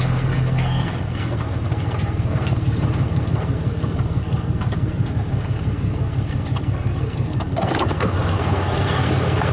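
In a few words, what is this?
truck engine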